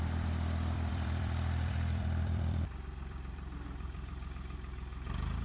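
Engine of an old wheel loader running steadily while it carries gravel; it becomes quieter about three seconds in and keeps running.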